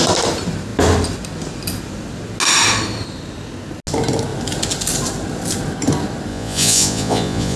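Sharp metal clinks as the whistle weight is set on an aluminium pressure cooker's lid, the loudest about two and a half seconds in. From about four seconds on there are softer knocks and rustles of a knife and cut onion pieces going into a steel mixer-grinder jar.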